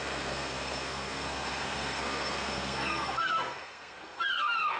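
Turboprop airliner flying low overhead: a steady rushing noise with a low hum and a thin high whine, which cuts off near the end. Then come short falling whistle-like cries in two loud bursts.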